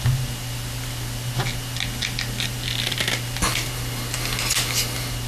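Small handling noises of a water-wetted latex band being worked onto a Daisy slingshot's metal yoke: scattered light clicks and rubbing, with one sharper click about four and a half seconds in. A steady low hum runs underneath.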